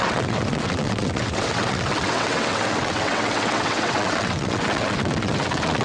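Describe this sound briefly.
Large helicopter hovering low overhead: steady, unbroken rotor and engine noise.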